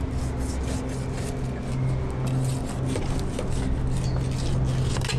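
8-inch fillet knife slicing along a barracuda's rib cage, with soft crackling and snipping as the blade rides over the rib bones, and one sharper click about four and a half seconds in. A steady low hum runs underneath.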